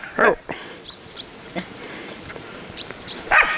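A puppy barking in short, sharp barks: two about half a second apart, a three-second pause, then two more close together.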